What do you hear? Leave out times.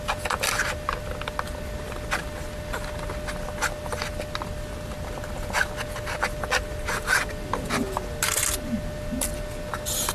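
Sped-up workshop handling sounds: a rapid scatter of clicks, taps and knocks as small wooden model parts and hand tools are picked up, fitted and set down on a wooden workbench.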